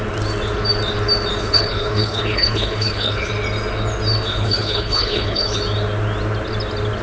Gelderse Toren Spankeren, Netherlands - Gelderse Toren
mix of 2 Synchronized stereo recordings. 2x spaced omni + telinga parabolic mic.
Birds, Boat, Tractor.